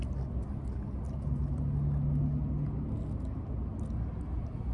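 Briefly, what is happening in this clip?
Steady low rumble of a car heard from inside the cabin.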